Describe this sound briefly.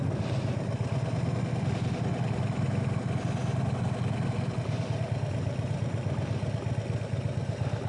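Harley-Davidson Street Glide Special's V-twin engine running steadily near idle while the bike creeps forward at walking pace, clutch held in the friction zone.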